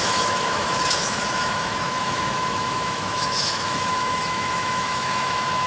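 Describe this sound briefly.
Aurizon diesel-electric freight locomotives running along the track, with engine noise and a steady high whine.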